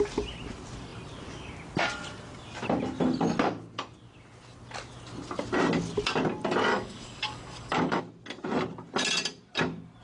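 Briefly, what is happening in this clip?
Steel jack stands being set and adjusted under an engine block on a wooden beam: a run of irregular metallic clanks, clinks and knocks against metal and wood, with two brief lulls.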